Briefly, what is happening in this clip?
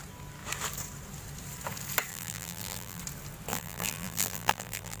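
Dry leaves and light debris rustling and crackling as they are pushed aside by hand and a board is moved, with scattered sharp clicks.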